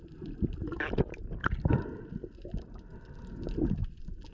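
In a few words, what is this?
water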